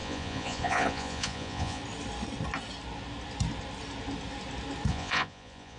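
Scattered clicks and taps of a soldering iron and small parts being handled on a workbench, over a steady low hum. A brief louder rustle comes near the end, after which the hum drops away.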